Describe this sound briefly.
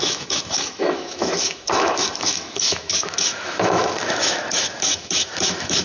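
Hand wire brush scrubbing a metal brake caliper bracket in rapid back-and-forth scraping strokes, cleaning old grease and dirt from where the parts sit.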